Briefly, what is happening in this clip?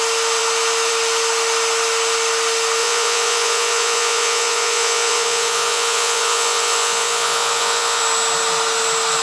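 Porter-Cable 690 router motor switched on.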